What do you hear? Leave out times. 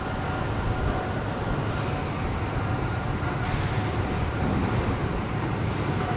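Steady industrial machinery noise: a dense, even rumble with a faint high whine held throughout and no separate hammer blows.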